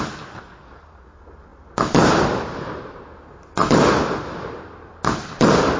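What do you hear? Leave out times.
Chinasky EP-4011A 30 mm, 20-shot consumer firework cake firing its shells in sequence.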